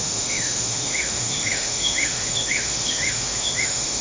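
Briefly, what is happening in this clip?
Steady high-pitched drone of an outdoor insect chorus.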